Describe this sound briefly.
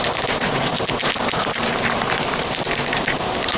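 Eastern chipmunk nibbling seeds from a hand.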